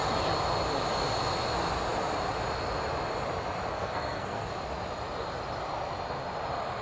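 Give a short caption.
A Boeing 737-800's CFM56 turbofan engines running at low taxi thrust as the airliner moves away: a steady jet rush with a thin high whine, slowly fading.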